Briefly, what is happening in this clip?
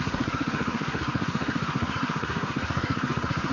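Small engine running steadily at one constant speed, the kind that drives a water pump draining a pond through a hose.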